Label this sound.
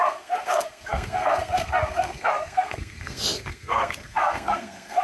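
dog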